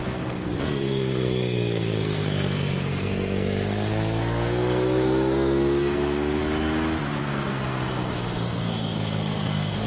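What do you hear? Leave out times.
Pit bike's single-cylinder engine heard on board while ridden around a track. Its pitch climbs under throttle and drops sharply several times at gear changes or when the throttle closes for corners.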